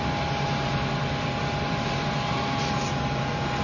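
MX LP801 power amplifier's cooling fan running steadily, with a low steady hum and a thin constant tone above it.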